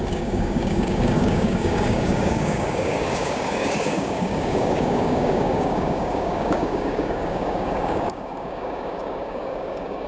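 LMS Black Five 4-6-0 steam locomotive No. 45212 passing at speed close by, a loud rumble and clatter of wheels on rail that swells as it comes near. The sound drops off abruptly near the end.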